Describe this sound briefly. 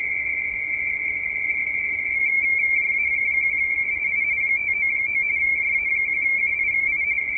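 Radioteletype (RTTY) signal from an Icom IC-7600 transceiver's speaker on the 17-metre amateur band: a steady, high warbling two-tone chatter as the receiver copies frequency-shift-keyed data, its level stepping up and down several times.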